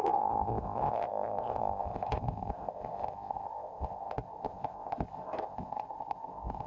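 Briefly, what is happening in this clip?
Underwater sound from a submerged camera: a muffled rush of water with a steady drone and scattered clicks and knocks.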